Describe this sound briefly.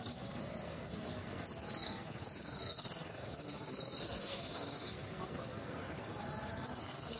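Many small birds calling as they fly overhead.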